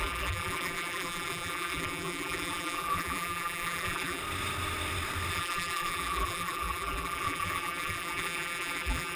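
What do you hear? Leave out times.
Go-kart engine running under race load, its pitch rising and falling through the corners, with wind rushing over a helmet-mounted camera.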